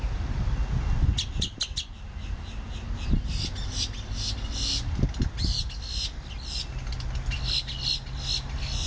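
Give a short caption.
Boat-tailed grackles calling.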